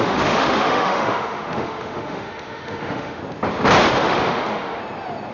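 Wrestlers' bodies slamming onto the canvas of a wrestling ring, two loud bumps about three seconds apart, each echoing around the gym for a second or more.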